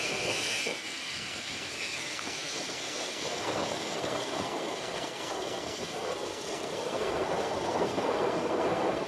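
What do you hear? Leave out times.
Align T-Rex 760 RC helicopter's electric motor and rotors whining steadily. The whine climbs a little.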